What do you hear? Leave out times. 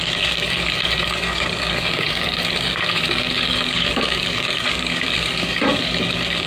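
Sweet potato slices sizzling in melted butter in a rice cooker pot, a steady hiss broken by irregular clicks and scrapes of a spoon against the pot.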